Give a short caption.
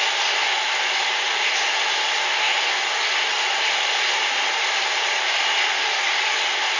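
Steady rushing background noise, like a fan or air conditioner running, with a few faint crunches of cornstarch chunks being chewed.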